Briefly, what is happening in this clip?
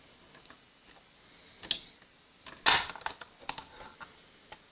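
Scattered clicks and clacks from a Brother 930 knitting machine's needle bed.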